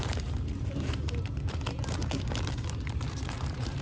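Plastic packaging crinkling as it is handled, a dense run of quick, irregular crackles.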